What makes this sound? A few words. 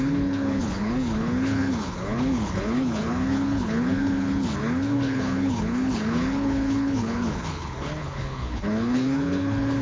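snowmobile engine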